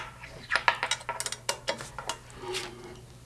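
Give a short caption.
Small metal hardware clicking and clinking against a perforated aluminium robot channel as hub mounts and hex screws are fitted by hand.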